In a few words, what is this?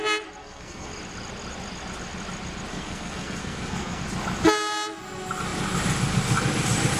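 train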